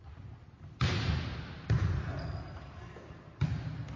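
A volleyball struck three times during a rally in a large gym hall: sharp smacks about a second in, about a second later, and again near the end, each trailing off in the hall's echo.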